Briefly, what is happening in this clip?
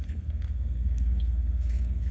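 Scattered faint clicks and scrapes of small resin-printed plastic parts being handled and pressed together as a mask piece is fitted onto a figure, over a steady low hum.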